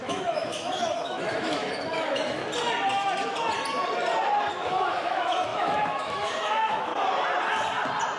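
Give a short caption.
Live basketball game in a gym: a ball bouncing on the hardwood court, sneakers squeaking and players and spectators calling out, echoing in the hall.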